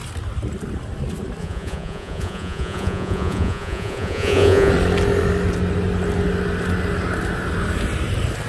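Road traffic beside the pavement, with a motor vehicle's engine passing close and at its loudest about four and a half seconds in, over a steady engine hum.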